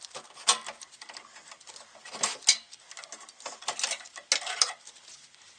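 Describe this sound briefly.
Irregular clicks, scrapes and light metallic clatter of pliers and sheet-metal parts as a microwave oven's high-voltage wiring is worked loose.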